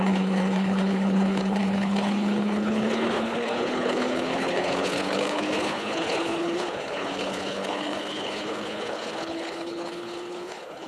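Porsche 911 TurboCup's 650 hp turbocharged flat-six, heard from inside the cockpit, accelerating with its pitch climbing steadily. It upshifts about six and a half seconds in and again near the end.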